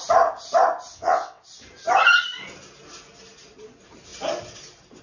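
A dog barking: four quick barks in a row, then a longer one about two seconds in, and a last, weaker bark after a pause.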